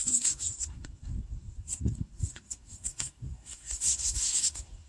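Fillet knife scraping along a walleye fillet laid on newspaper in short, irregular strokes, taking the scales off.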